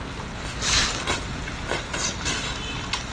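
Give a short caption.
Close-miked wet chewing and lip-smacking of chili-oil-coated seafood.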